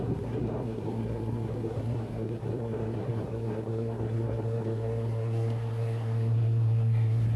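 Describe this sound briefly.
Motorboat engine running at cruising speed: a steady drone with a low hum and a higher whine, over a rush of wind and water.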